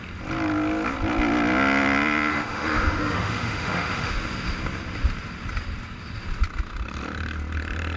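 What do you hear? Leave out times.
Motocross dirt bike engine heard from the rider's helmet camera, revving up and backing off again and again as the bike is ridden around a dirt track, with wind rush over the microphone.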